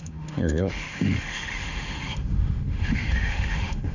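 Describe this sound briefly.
Piscifun Honor XT spinning reel being cranked to retrieve a hooked crappie, in two spells of whirring with a short pause between them.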